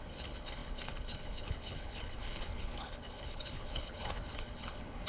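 Wire whisk stirring a thick flour-and-broth roux sauce in a stainless steel saucepan, its wires making quick light ticks and scrapes against the pan, with one sharper knock near the end.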